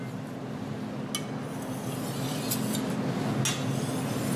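Thin Chinese vegetable cleaver (cai dao) stroked lightly back and forth across an ultra-fine ceramic sharpening stone: a soft, steady scraping of steel on stone, with a few sharp light clicks spaced about a second apart.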